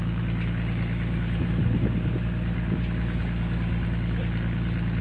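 A longline fishing boat's engine running steadily at idle, a constant low hum, with faint voices about two seconds in.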